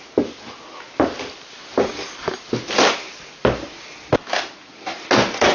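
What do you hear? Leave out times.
Footsteps on old wooden floorboards.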